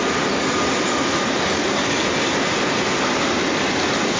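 Freight train wagons rolling past at speed: a steady noise of steel wheels running on the rails.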